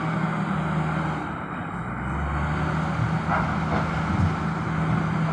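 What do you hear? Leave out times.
Diesel engine of a wheeled loader-backhoe working, running steadily with a low hum that grows and eases in stretches as the machine works, dropping back briefly a few times.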